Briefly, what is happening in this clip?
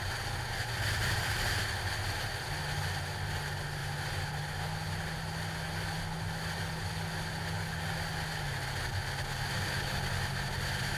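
Steady rush of wind noise on a hood-mounted action camera inside its protective cover as a Ford Mustang drives along, over the low hum of the car's engine.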